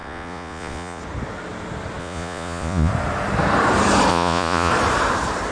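Wind rumbling on the microphone, with a passing vehicle whose noise swells to the loudest point a little past halfway and fades. The sound cuts off suddenly just before the end.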